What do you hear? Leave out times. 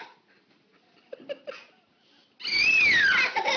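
Young child laughing and squealing.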